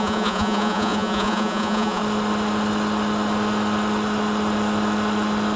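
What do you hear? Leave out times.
Electric motor and propeller of a SkyHunter FPV plane droning at a steady pitch in flight, with wind rushing over the airframe.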